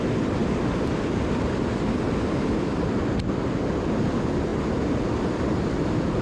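Fast mountain stream rushing steadily over boulders in a whitewater cascade, an even, unbroken rush of water.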